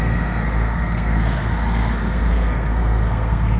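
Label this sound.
crow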